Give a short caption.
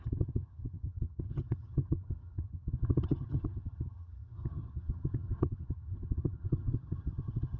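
Skis scraping and chattering over thin, tracked snow while skiing downhill, with wind rumbling on the camera microphone. Irregular clicks and scrapes of the ski edges go on throughout.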